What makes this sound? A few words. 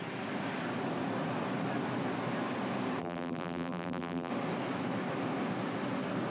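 subway train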